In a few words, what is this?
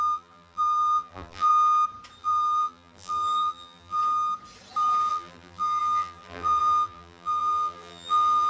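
backup alarm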